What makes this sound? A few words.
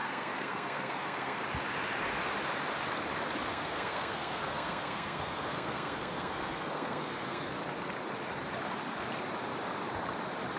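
floodwater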